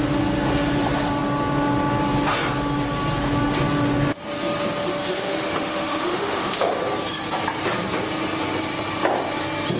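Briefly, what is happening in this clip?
Steady hum of fish-processing conveyor machinery with scattered knocks and clatter.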